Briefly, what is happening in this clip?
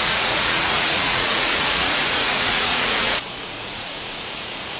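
Steady receiver static from a software-defined radio tuned to the ArcCube-01 cubesat downlink.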